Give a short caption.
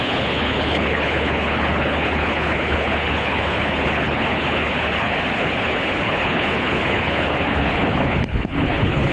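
Steady rush of water and air on the camera microphone while sliding down an enclosed water slide tube.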